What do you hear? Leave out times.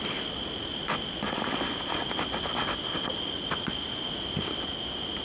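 Forest insects singing.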